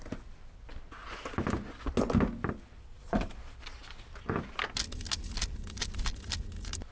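Handling noise on a workbench: things slid aside, a ring binder set down and opened, and its paper pages turned. Scattered knocks and rustles, the loudest knock about two seconds in, then a quick run of papery rustles and clicks near the end as the pages are leafed through.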